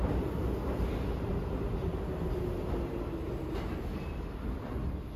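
R46 subway train running along the platform and slowing, with a steady low rumble of wheels on rail and a few clacks. A low whine dips in pitch about two and a half to three and a half seconds in, and the sound eases off as the train nears a stop.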